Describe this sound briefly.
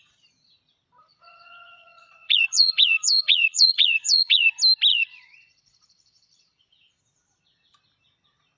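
Yellow-cheeked tit singing.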